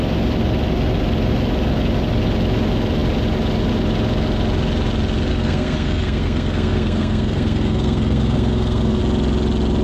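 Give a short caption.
Yak-3 warbird's piston engine running steadily, heard from inside the cockpit through an aerobatic roll: a dense, even engine drone at constant loudness.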